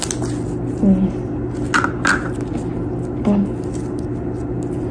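Pink slime being stretched and squeezed by hand, giving a few sharp sticky pops: one at the start and two more about two seconds in.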